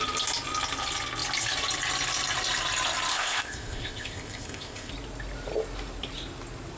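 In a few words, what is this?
pouring liquid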